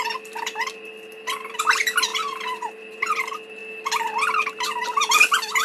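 Two women talking across a table, their voices coming and going in short stretches over a steady hum in the room.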